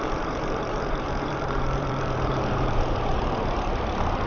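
Wind rushing over the camera's microphone and road noise from electric bikes riding at about 26 mph, with a steady low hum through the middle.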